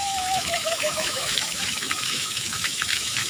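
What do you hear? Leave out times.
Shallow water running steadily across a tiled splash-pad floor, a continuous wash of water noise with light splashing.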